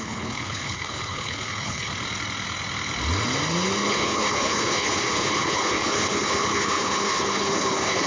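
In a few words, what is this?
diesel engine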